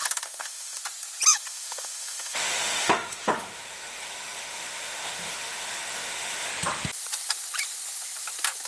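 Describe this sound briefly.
Small scratching, crackling and clicking from hands twisting and handling thin insulated wire to splice it, over a steady hiss.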